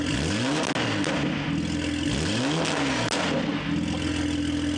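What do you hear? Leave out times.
BMW G80 M3's S58 twin-turbo inline-six, breathing through a full titanium exhaust with catless downpipes, fires up with a rising flare and holds a raised idle.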